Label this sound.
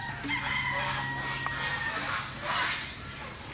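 rooster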